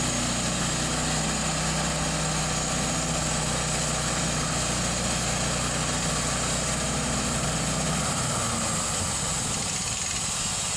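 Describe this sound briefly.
The band sawmill's 13 HP Honda single-cylinder gasoline engine running steadily.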